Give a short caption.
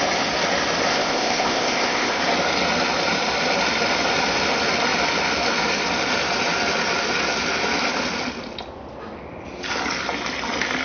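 Water from a garden hose pouring steadily into a container, a continuous rushing fill.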